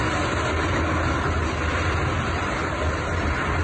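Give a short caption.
Strong storm wind roaring steadily.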